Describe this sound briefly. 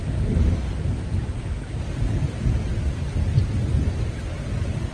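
Steady rain falling on leafy trees.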